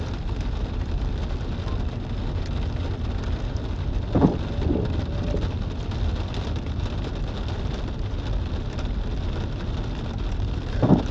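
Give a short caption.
Low, steady rumble of a long freight train of loaded trash container cars rolling past, heard from inside a car.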